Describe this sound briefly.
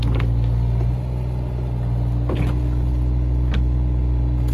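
New Holland mini excavator's diesel engine running steadily, with sharp knocks and cracks of breaking wood and debris now and then as the old barn is knocked down.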